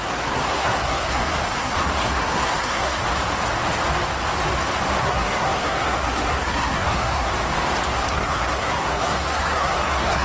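Heavy rain bucketing down, a steady, loud hiss of rain pouring onto a waterlogged road.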